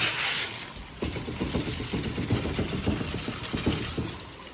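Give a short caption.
Rain from a hailstorm falling and dripping.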